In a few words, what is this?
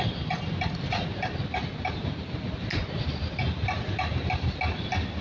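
ticking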